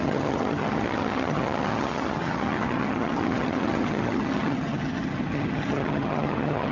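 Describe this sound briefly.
Steady rumbling roar of a stormy sea, breaking surf and wind.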